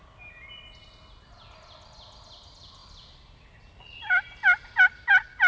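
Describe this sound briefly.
Wild turkey calling.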